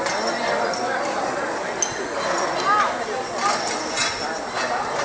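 A team of two draft horses stepping and shifting their hooves on a dirt track, with scattered short knocks and clinks, under steady crowd chatter.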